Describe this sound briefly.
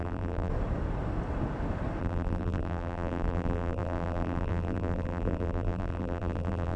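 Steady road noise from a vehicle moving along a gravel street: tyre rumble with heavy low wind buffeting on the camera's microphone.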